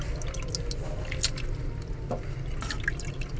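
Close-up eating sounds: wet chewing and lip smacks with scattered small clicks, over a low steady hum.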